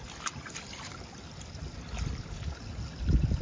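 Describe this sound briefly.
Water splashing and sloshing in several irregular surges as a skinned lamb carcass is dunked and rinsed by hand in a stone trough, over a steady trickle of water.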